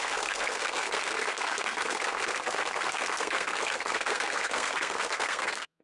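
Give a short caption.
Applause.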